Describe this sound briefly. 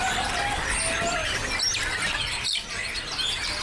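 Caged songbirds chirping and squawking in short, scattered calls, with a few sharp clicks and wing flutters in the cage.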